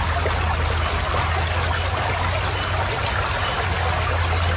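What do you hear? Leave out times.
Shallow, rocky creek trickling steadily over stones.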